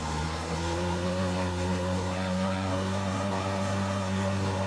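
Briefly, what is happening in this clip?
Tomos A3 moped's small two-stroke single-cylinder engine running under way.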